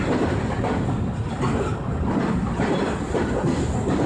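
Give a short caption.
Union Pacific freight train's covered hoppers and tank cars rolling past close by, a loud rumble with wheels clacking over the rail joints.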